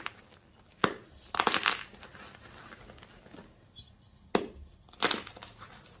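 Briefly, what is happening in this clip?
Hands rummaging and squeezing through loose crumbled gym chalk, a soft powdery rustle.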